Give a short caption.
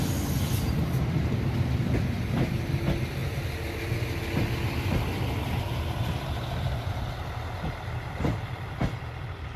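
RA2-class diesel multiple unit approaching and passing: its diesel engine rumble builds to a peak as it goes by, with wheels clacking over rail joints and points.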